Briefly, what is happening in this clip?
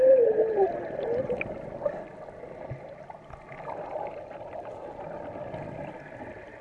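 Swimming pool heard underwater.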